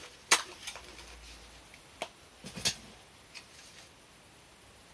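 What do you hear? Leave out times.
Scattered light metallic clicks and clinks from the thin titanium panels of a POMOLY T-BRICK Mini tent stove being handled.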